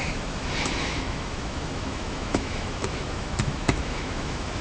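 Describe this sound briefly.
Scattered key presses on an HP laptop keyboard: a handful of separate soft clicks spread through the stretch, over a low background hiss.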